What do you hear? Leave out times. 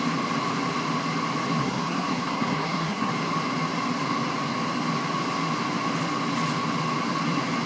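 Steady machine hum with a constant high-pitched whine, and a few faint ticks.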